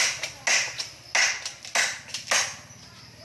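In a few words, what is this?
striking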